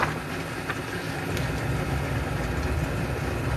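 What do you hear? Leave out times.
A steady low background hum.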